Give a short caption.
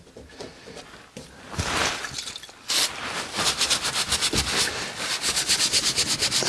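A paper towel rubbed briskly back and forth over the metal housing of a reel mower's groomer gearbox, wiping off glue residue loosened with WD-40. It starts with light handling and a short burst of noise.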